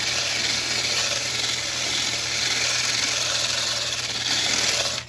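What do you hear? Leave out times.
Cordless drill running at speed, spinning a homemade sandpaper-on-threaded-rod tool inside a rusty steel hitch receiver tube: a steady scratchy hiss of abrasive scouring rust off the inside walls.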